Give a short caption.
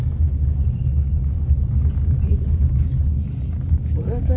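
Steady low rumble of a motor vehicle running, with faint voices now and then.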